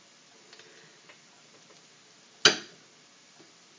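Soft handling clicks, then a single sharp knock about two-thirds of the way in as the metal wire soap cutter is set onto its wooden board, and a faint tick shortly after.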